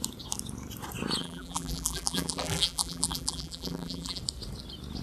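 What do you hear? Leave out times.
Close-miked ferret chewing and licking coconut, with a run of wet mouth clicks and smacks.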